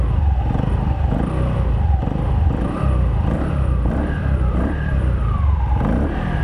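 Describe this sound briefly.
Yamaha NMAX 155 V2's single-cylinder engine running with the CVT cover off, the pulleys and belt spinning in the open, revved again and again in short rising blips.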